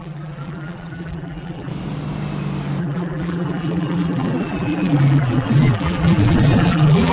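City street traffic, with a car approaching and getting louder until it pulls up near the end.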